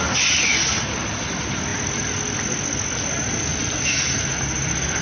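Steady road and wind noise from a vehicle driving on a highway at night, with a steady high hiss. There are two brief louder whooshes, about half a second and about three and a half seconds in, from traffic passing close by.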